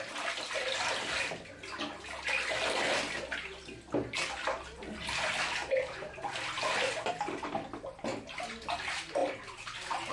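Water sloshing and splashing in a small plastic baby bathtub as a baby is washed by hand, coming in several bouts, with a couple of sharp knocks midway.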